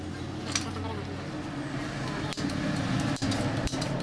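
A handful of light clicks and clinks from small metal foot-pump parts being handled over a steady low hum.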